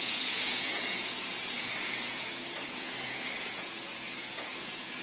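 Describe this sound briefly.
Several small K'NEX electric motors driving plastic gear trains and differentials, a steady high-pitched whir.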